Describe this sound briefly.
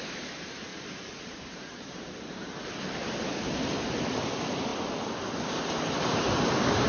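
Sea surf breaking on a beach.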